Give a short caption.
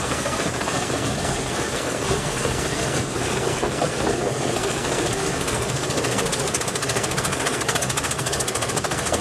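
Steam rack locomotive and its carriages of the Brienz Rothorn Bahn on the move.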